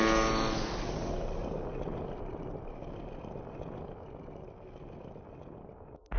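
A sudden loud hit with a brief ringing tone, fading into a long noisy rumble that slowly dies away over about six seconds; it cuts off abruptly near the end and a louder, deeper rumble starts.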